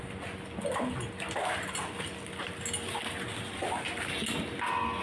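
A dog whimpering and yelping in several short cries, one of them held briefly about four and a half seconds in, amid rustling and light knocks.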